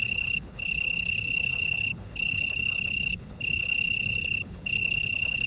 Solesmeser Str., Bad Berka, Deutschland - Suburban Germany: Crickets of Summer Nights 2022-No.1
Documenting acoustic phenomena of summer nights in Germany in the year 2022.
*Binaural. Headphones recommended for spatial immersion.
Thüringen, Deutschland, 19 August 2022, 23:59